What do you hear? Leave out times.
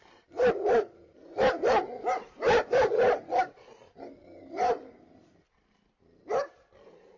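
A dog barking over and over in quick runs of barks.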